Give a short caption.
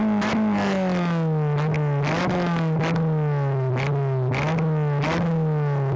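Fifth-generation Honda Prelude's exhaust, recorded at its large aftermarket-style tip, as the engine is revved in repeated blips.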